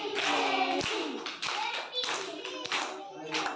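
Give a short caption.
A roomful of children clapping and singing together, with sharp, uneven handclaps over their voices.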